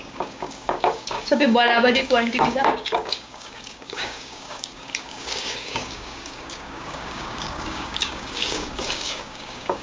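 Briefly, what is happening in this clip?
Eating sounds: hands mixing and squishing rice with dal and curry on steel plates, with small clicks against the metal and mouth sounds of chewing.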